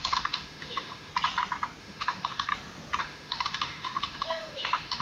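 Computer keyboard typing: short runs of keystrokes with brief pauses between them.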